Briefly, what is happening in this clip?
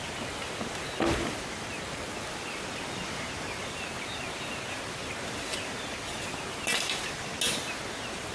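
A few separate sharp knocks, each very short.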